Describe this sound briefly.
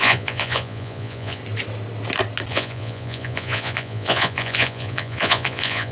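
Thick pink slime squeezed and kneaded by hand in a plastic tub, giving off irregular sharp clicks and pops as air pockets in it are squashed.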